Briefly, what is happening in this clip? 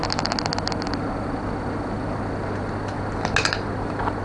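Handling noise from an action camera being set down and settled on a table, picked up close by its own microphone: a quick run of small clicks.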